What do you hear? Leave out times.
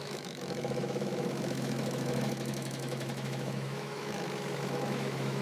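Boxer 526DX mini skid steer's engine running steadily under load, powering a Bradco SG15 hydraulic stump grinder as it grinds a wood stump, with grinding noise over the engine note.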